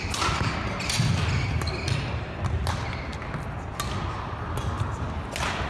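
Badminton rackets striking the shuttlecock: about five sharp cracks spread through the rally, the loudest near the end, with shoes squeaking and footfalls on the hardwood court.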